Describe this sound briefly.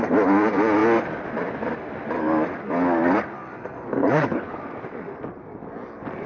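Off-road motorcycle engine being ridden hard over rough ground.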